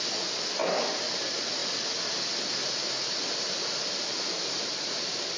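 High-pressure water from a PDQ LaserWash 360 touchless car wash's spray arm hitting a car, a steady hiss. A single loud knock about a second in.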